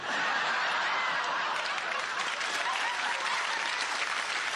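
Studio audience breaking into loud, sustained applause that starts suddenly and holds steady, with a few voices in the crowd.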